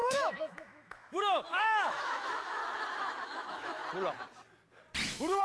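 Short exclamations and snickering laughter from several people.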